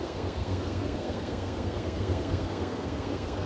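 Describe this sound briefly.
Boat motor running at a steady pitch under the rush of water.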